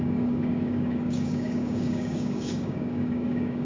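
A steady machine hum, with two short hissing scrapes, one about one and a half seconds in and one about two and a half seconds in, while noodles are served with metal tongs.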